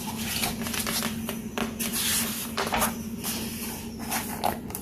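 Pages of a picture book being turned and pressed flat by hand: a run of paper rustles and crinkles with a few sharp clicks, busiest about two to three seconds in.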